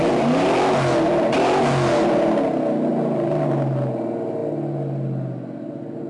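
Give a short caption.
Ford Mustang GT's 4.6-litre V8 revved with the car standing still, through an exhaust with its catalytic converters cut out and 3½-inch tips.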